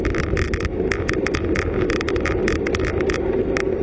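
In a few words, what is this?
bicycle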